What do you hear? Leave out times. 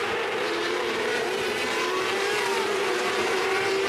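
A field of 600cc micro sprint cars racing on a dirt oval: several high-revving engines running at once, their pitches rising and falling as the cars go through the turns and down the straights.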